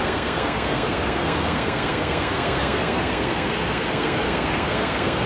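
Fast-flowing, swollen river churning and rushing beneath a bridge: a steady rush of turbulent water.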